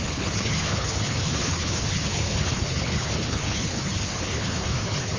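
Steady, even hiss of background ambience with a low rumble underneath and a faint thin high tone; no distinct calls, knocks or rustles stand out.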